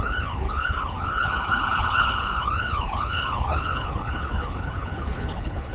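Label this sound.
siren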